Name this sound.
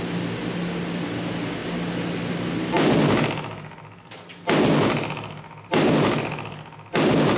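pistol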